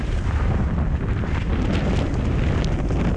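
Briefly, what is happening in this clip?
Loud wind buffeting the microphone of an action camera on an inflatable tube towed at speed across a lake, with water rushing under the tube and a few short slaps of spray against it.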